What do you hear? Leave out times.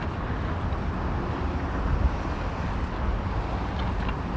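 Steady low rumble of wind buffeting the microphone, with a few faint scattered clicks and scuffs from bicycles being pushed up a steep dirt trail.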